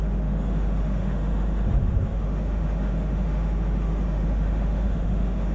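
Nissan Navara pickup's engine idling steadily as the truck creeps backward in reverse, heard from inside the cabin. There is a brief low thump about one and a half seconds in.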